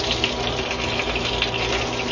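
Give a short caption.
Lumpia Shanghai (pork-and-shrimp spring rolls) frying in hot oil in a wok: a steady sizzle full of fine crackles, with now and then a sharper tick of metal tongs as the rolls are turned.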